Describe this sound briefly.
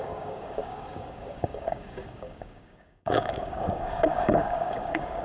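Muffled underwater sound on the seabed.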